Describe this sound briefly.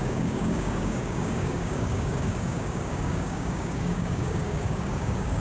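Steady rushing of water pouring down a stepped fountain cascade.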